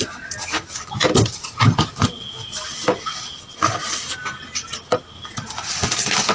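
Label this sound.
paper rustling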